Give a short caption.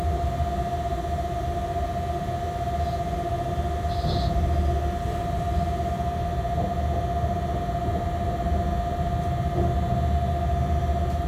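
Locomotive running light along the track, heard from the cab.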